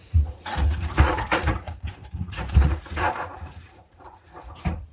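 Hands snapping a plastic locking clip onto a push-fit tube fitting and working the plastic tubing: irregular scratchy rustling and clicks in several bursts.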